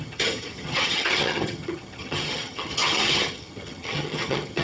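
Irregular scraping and knocking of hand tools being handled and rummaged for, about one noise a second, with one longer scrape in the middle.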